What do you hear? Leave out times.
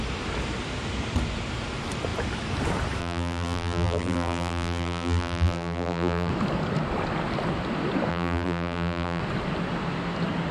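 Steady rush of water at the dam, with a few light knocks over it.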